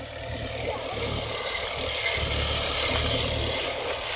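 Compact loader's engine running steadily, over a strong, uneven low rumble.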